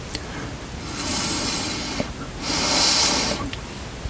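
Two faint breathy blows into an unfired clay ocarina, each about a second long, giving only an airy hiss with no clear note: the ocarina does not sing yet, probably because its airway is too messy and its blade not sharp enough.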